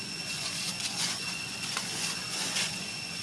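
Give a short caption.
Outdoor background ambience: a steady high-pitched whine on two pitches over a low rumble, with faint scattered soft clicks.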